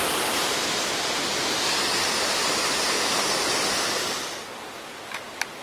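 A waterfall pouring into a rock plunge pool, a steady rush of water that drops away about four and a half seconds in. A few light clicks follow near the end.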